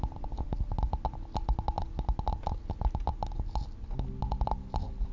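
Fingers squeezing and pulling a soft, sticky material against a binaural microphone's ear, making rapid, irregular sticky clicks and squelching pops.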